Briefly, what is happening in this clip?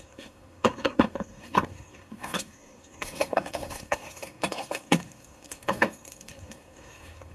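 Aluminium steamer pot and lid knocking and clattering as they are handled.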